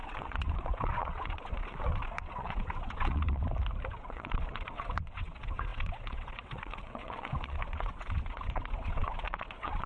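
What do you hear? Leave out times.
Muffled underwater water noise from a camera held below the surface while snorkelling: gurgling and sloshing as it moves through the water.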